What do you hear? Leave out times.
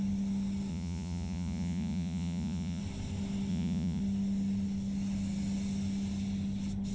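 Spray gun hissing as it sprays clear coat onto a bumper, over the steady hum of the spray booth's air system.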